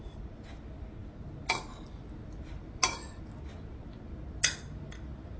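Three sharp clicks of a kitchen utensil being handled, about one and a half seconds apart, over faint room tone.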